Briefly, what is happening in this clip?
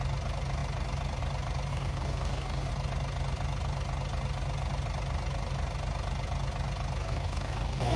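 Heavy-equipment diesel engines running, loud and steady.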